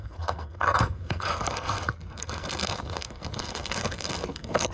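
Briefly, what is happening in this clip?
Close-up handling of a small cardboard figure box and a clear plastic bag: sharp clicks and taps.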